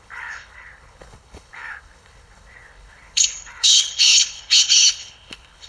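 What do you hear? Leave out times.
Black francolin calling.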